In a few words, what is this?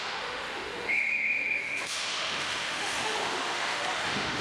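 whistle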